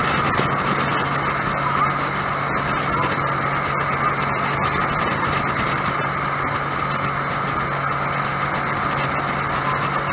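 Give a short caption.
Sea-Doo boat's engine running steadily as it cruises, a constant low hum under an even rush of water and air noise, with a couple of faint knocks early on.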